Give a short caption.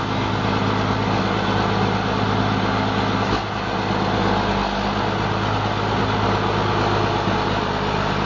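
Case IH 9250 four-wheel-drive tractor's diesel engine running at low speed as the tractor climbs the ramps onto a lowboy trailer. Its sound dips briefly a few times.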